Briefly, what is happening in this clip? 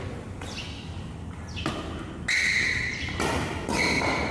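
Badminton doubles rally: rackets hitting the shuttlecock in a string of sharp hits.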